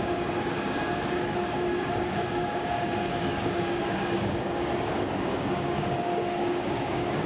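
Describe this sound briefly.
Osaka Monorail straddle-beam car running at speed, heard from inside the cabin: a steady rumble from its rubber tyres on the concrete guideway with a hum held at one pitch.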